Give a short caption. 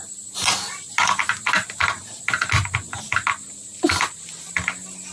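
Screws being turned in by hand with a screwdriver through the metal mounting plates of a wooden stool frame: a long run of small, irregular clicks and ticks in quick clusters.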